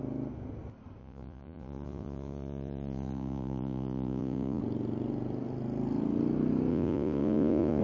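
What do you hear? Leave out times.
Motorcycle engine pulling away, its revs rising through several climbs.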